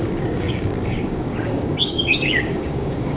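Red-whiskered bulbuls calling: a few short, high chirps, with a quick run of notes about two seconds in.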